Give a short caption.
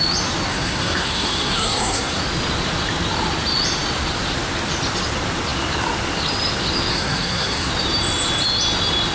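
Steady rush of flowing water under many birds chirping and whistling.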